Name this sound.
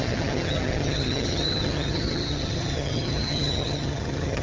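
songbirds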